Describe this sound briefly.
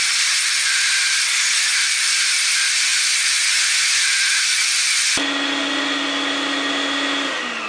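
Vacuum cleaner (Hoover) running with a steady whine.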